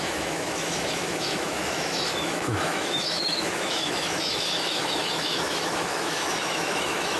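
Small aviary birds chirping in rapid, repeated high notes over the steady rush of the aviary's running exhaust fans. A single short downward-sliding sound stands out about two and a half seconds in.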